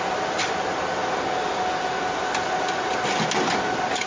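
Light clicks and clatter of the metal riser card cage being handled and set into a server chassis, a few separate knocks, over a steady fan-like hum with a faint whine.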